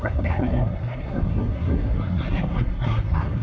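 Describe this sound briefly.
Road traffic passing close by.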